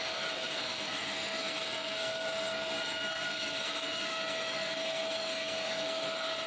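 Steady rushing air noise with a constant mid-pitched whine and a faint high whine, heard inside a C-5 Galaxy's flight deck while the aircraft's systems are running.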